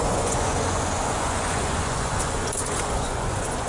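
Steady low outdoor rumble, with a few faint clicks near the start and again around the middle.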